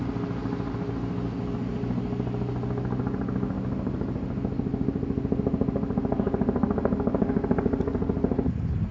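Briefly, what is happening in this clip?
An engine running close by, a loud steady drone with a fast rhythmic chop.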